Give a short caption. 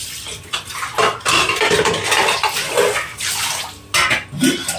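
Metal pots, a pressure cooker and steel plates clanking and scraping as they are scrubbed by hand on a concrete floor, with water poured and splashing over them.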